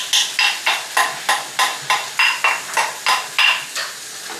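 A wooden spatula rapping rapidly against the inside of a ceramic bowl, about four knocks a second, each with a short ring, as the last of the beaten egg is knocked out into a frying pan. The knocking stops about four seconds in.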